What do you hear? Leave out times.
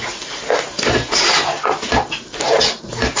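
Wooden spoon stirring and scraping thick curry masala around a stone-coated frying pan.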